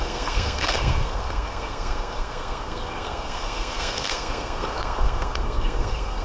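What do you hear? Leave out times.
A small hand sickle cutting through bunches of nettle stalks.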